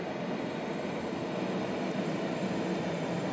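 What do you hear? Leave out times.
Kawasaki Jetfoil 929-117's gas-turbine waterjet propulsion running.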